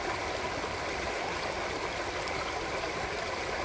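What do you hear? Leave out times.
Small, narrow forest river flowing, a steady, even rush of running water.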